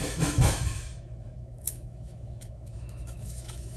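Rustling and crinkling of paper and a plastic-backed adhesive sheet as foam dimensionals are handled and pressed onto a paper label, loudest for about the first second. A single sharp click comes near two seconds in, then faint handling, over a low steady hum.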